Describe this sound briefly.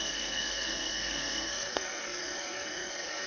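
Spindle motor of a small homemade CNC milling machine running with a steady high-pitched whine while its cutter works a board.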